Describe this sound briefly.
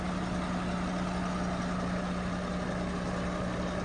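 Heavy diesel earthmoving machinery running.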